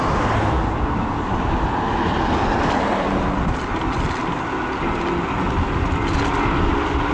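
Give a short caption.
A vehicle travelling along a road: steady road and wind noise with a low rumble, and a few brief knocks.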